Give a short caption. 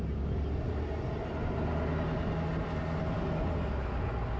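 Pickup truck engine running steadily as the truck rolls slowly.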